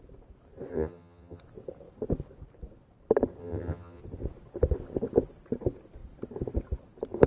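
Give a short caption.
Muffled water sloshing and gurgling in irregular surges, with short knocks in between.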